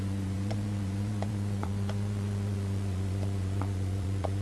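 A steady low electrical hum in the soundtrack, with faint, irregular small ticks of a hand tool scratching and tapping at a stone as it is engraved.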